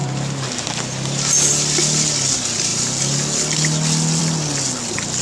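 Malted grain poured by hand into a mesh grain bag in a pot of water for the mash, a steady pouring hiss that starts about a second in.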